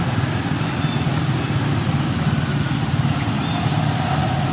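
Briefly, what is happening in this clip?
Steady low mechanical rumble, like an engine running, with an even hiss over it and no distinct events.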